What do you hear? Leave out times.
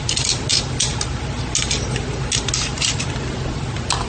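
Light metallic clicks and scrapes of a stainless steel caliper being slid and set against a sewing-machine motor's housing to measure a depth.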